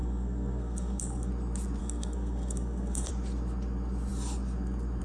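A few faint clicks from a roll of electrical tape and a small plastic tool being handled, about a second in and again around three seconds, over a steady low hum.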